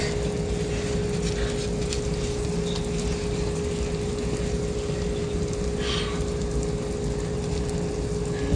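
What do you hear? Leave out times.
Steady low hum over a low rumble, with a few faint, brief high-pitched sounds.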